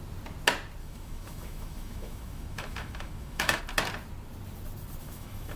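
A few sharp clinks of hard objects knocking together: one about a second in, then two in quick succession near the middle. A low steady hum runs underneath.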